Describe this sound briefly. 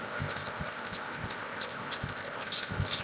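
Thin plastic packets crinkling and rustling as they are handled, in short irregular crackles, with scattered soft low knocks from handling.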